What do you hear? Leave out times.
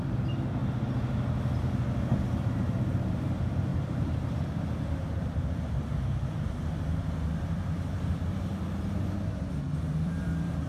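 Heavy diesel engine drone of a Terex RH170 hydraulic mining shovel at work, a steady deep hum.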